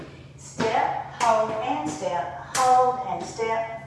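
A woman talking while stepping in cowboy boots on a tile floor, with a few sharp taps among her words.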